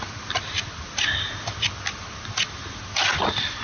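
Sheets of a paper pad being flipped over one by one: faint paper flicks and rustles, with louder rustles about a second in and again near the end.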